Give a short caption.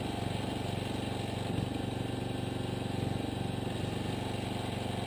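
An engine running at a steady speed.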